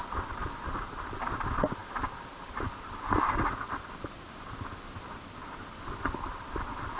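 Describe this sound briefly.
A mountain bike rolling fast over a dirt singletrack, with a steady rattling, rolling noise from the tyres and the bike. Several sharp knocks come as it hits bumps.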